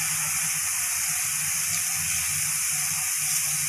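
Cumin seeds with bay leaves and whole spices sizzling in hot oil in a kadhai, with a few faint pops: the cumin is starting to crackle, the stage of the tadka at which the next ingredients go in. A steady low hum sits underneath.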